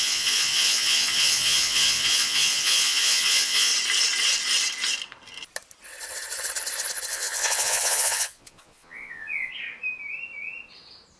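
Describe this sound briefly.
Restored 1940s two-speed enclosed breast drill cranked by hand with the bit spinning freely: its gears whir with a fine rapid ticking, in two runs.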